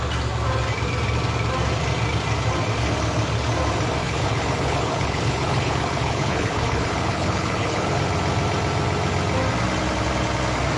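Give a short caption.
Bosch diesel injection-pump test bench running, its drive motor turning an in-line injection pump that sprays diesel into the measuring glasses.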